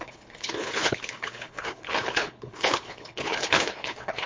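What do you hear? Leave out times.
Brown paper takeout bag rustling and crinkling in irregular bursts as hands rummage inside it and pull out small sauce cups.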